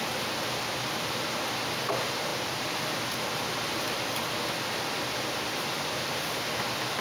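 Steady hiss with one short knock about one and a half seconds in.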